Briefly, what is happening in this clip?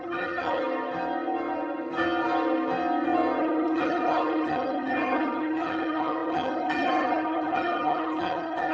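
A ring of eight church bells, tenor 22 cwt in E-flat, being rung in full-circle change ringing and heard from the ringing chamber below.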